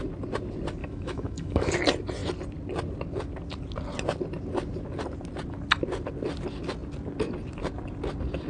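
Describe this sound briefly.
Close-miked chewing and crunching: a person eating fried chicken lollipops and rice by hand, with many small wet mouth clicks and a few louder crunchy bites. A steady low hum runs underneath.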